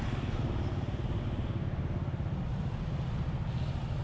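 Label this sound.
motorcycle wind noise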